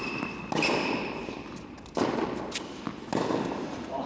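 A tennis rally: four sharp pops of the ball off racquet strings and hard court, roughly a second apart, each echoing in a large indoor hall. Short high shoe squeaks on the court come near the start.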